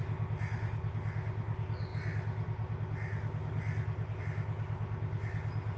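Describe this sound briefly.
Birds calling.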